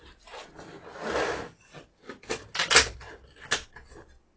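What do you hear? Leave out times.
Cardboard box and plastic packaging of a diecast model car being handled and slid open.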